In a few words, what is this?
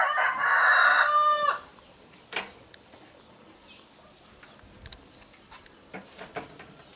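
rooster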